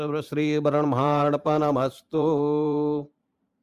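A man's voice chanting a Hindu ritual mantra in long, drawn-out sung phrases, breaking off a little after three seconds in.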